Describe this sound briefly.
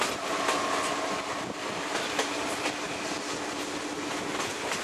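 Chihuahua al Pacífico (Chepe) passenger train running along the track, its wheels clacking over the rail joints.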